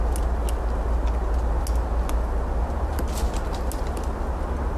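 Pileated woodpecker pecking and chiselling into rotten wood while foraging: about ten light, sharp taps at an uneven pace, not a drumming roll. A steady low rumble runs underneath.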